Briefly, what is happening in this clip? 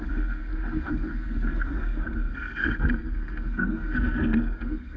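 Wind buffeting the microphone and water rushing and splashing along the hull of a small sailing dinghy under way.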